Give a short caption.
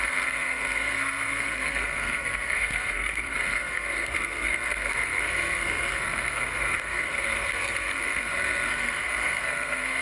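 Race car engine running hard at racing speed, heard from inside the cockpit: a loud, steady drone whose pitch rises and falls slightly again and again.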